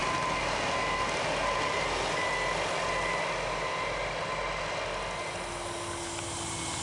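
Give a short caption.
Heavy diesel road equipment running.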